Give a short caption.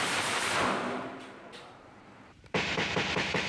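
Automatic rifle fire in a gun battle.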